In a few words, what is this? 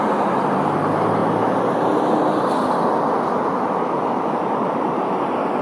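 traffic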